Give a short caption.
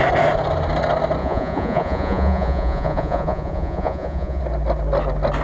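Off-road 4x4 engines revving up and down several times.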